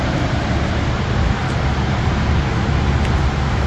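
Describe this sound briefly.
Steady low rumble with a few light clicks and taps from hand work in a car's under-hood fuse box.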